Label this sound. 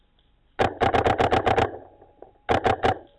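paintball gun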